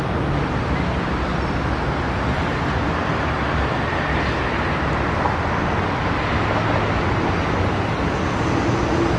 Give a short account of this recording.
afternoon traffic at frankfurt city near the fair, soundmap d - social ambiences and topographic field recordings